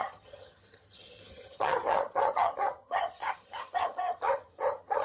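A dog barking with bared teeth: one bark just after the start, then, after a short pause, a rapid run of barks about four a second that cuts off abruptly near the end.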